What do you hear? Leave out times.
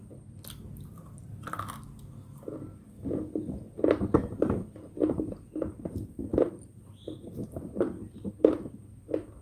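Close-up biting and chewing of crunchy coloured slate sticks.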